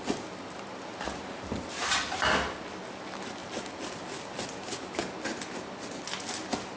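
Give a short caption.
Knife scraping and prying at a rotted, glued-on wooden strip on an old snowmobile seat pan: scattered short scrapes and clicks.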